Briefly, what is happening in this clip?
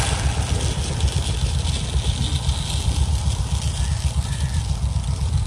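Dry, uncooked long-grain rice pouring into a plastic bowl.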